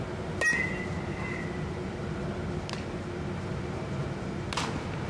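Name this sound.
baseball bat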